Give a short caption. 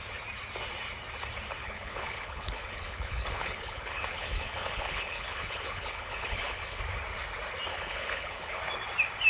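Small birds chirping in several short clusters of quick downward-sliding chirps, over a steady high insect buzz and outdoor background noise.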